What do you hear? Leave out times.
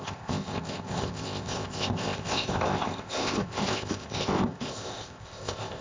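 Fillet knife sawing and scraping between skin and flesh against a plastic fillet board while skinning a whiting fillet, in a run of short strokes.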